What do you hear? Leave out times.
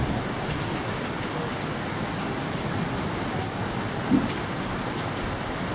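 Steady rushing and splashing of falling water at a water mill whose wheel is stopped.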